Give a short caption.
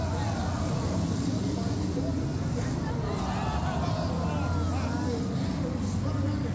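Many demolition derby cars' engines running and revving together, with pitches gliding up and down. Crowd voices sound over them.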